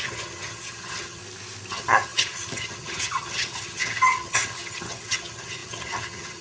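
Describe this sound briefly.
Puppies giving a few short squeaks and whimpers among scattered small clicks and rustles, over a steady low hum.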